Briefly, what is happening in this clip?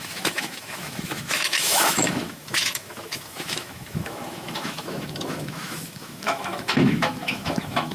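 Metal truss tubes of an Orion XX14g Dobsonian telescope being handled and fitted into the mirror box: scattered clicks, knocks and rustling.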